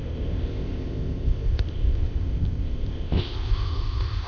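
Car engine and road noise, a steady low rumble, with two sharp clicks or knocks, one a little under two seconds in and a stronger one at about three and a half seconds.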